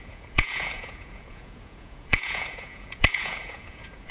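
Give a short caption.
Handgun firing.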